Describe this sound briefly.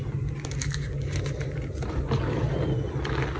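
Hands squeezing and crumbling handfuls of soft dyed gym chalk into a heap of chalk powder: a soft, continuous crunching with many small crackles, over a steady low hum.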